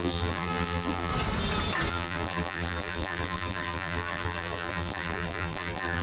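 Food frying with a steady sizzle in a hot wok while a metal spatula stirs and scrapes it, clinking irregularly against the pan.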